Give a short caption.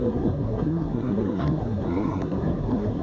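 Steady engine and airflow noise inside the cabin of a twin-engine jet airliner descending on approach to land, heard from a seat over the wing: a constant low rumble with a faint steady hum running through it.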